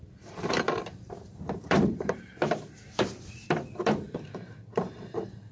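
Small metal clicks and knocks of an Allen key working the bracket screws on a drill-mounted plate-shear attachment: about ten sharp taps at irregular intervals, some with a short ring.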